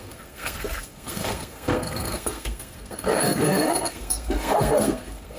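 Split wood and kindling knocking against a small sheet-metal wood stove as it is loaded, a few sharp knocks early on. About halfway through come two wavering, whining pitched sounds, the second the loudest.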